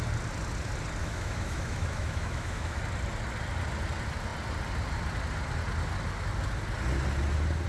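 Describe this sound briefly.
Vintage trucks' diesel engines running as they pull in, with several short air-brake hisses.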